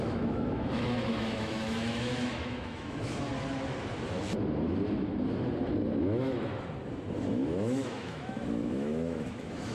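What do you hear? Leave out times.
KTM 300 EXC's single-cylinder two-stroke engine revving up and down again and again as the bike is ridden, the throttle opened and closed over rough ground.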